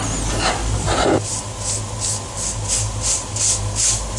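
A single knock about a second in, then short rhythmic rubbing strokes by hand on a workpiece. The strokes come about three a second and grow louder.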